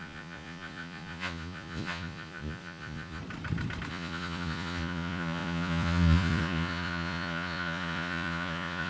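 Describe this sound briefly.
Kubota ZT-series walking tractor's single-cylinder diesel running with a fast, even knocking beat as it pulls a loaded trailer.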